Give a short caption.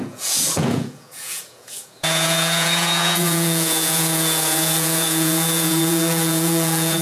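A few soft rustles and knocks.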